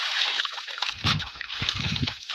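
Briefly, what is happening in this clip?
Shallow water splashing and sloshing in irregular bursts as hands grope under a rock ledge to catch fish by hand, with a few dull low thumps.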